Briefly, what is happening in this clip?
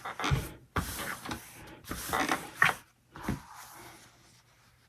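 Fabric being handled and smoothed out on a work table: irregular rustling and rubbing in short bursts, with a few soft thumps.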